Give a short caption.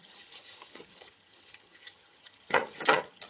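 Metal fiberglass laminating roller worked over resin-wet fiberglass cloth, a dense run of small crackles and clicks.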